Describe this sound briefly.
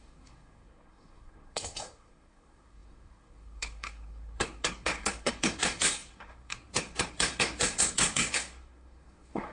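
Mallet taps driving a motorcycle frame slider's through-shaft further through the engine mount, to expose more thread on the far side. A few separate sharp taps come first.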